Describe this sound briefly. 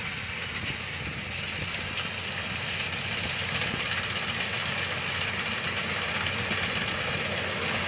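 Yanmar rice combine harvester running as it cuts.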